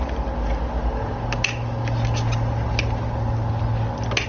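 Bypass pruning shears snipping through plum branches: two sharp cuts, about one and a half seconds in and near the end, with fainter clicks of the blades between.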